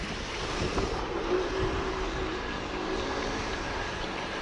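Low wind rumble on the microphone of a moving bicycle, with a motor vehicle's engine humming past from about a second in until near the end, its pitch bending gently.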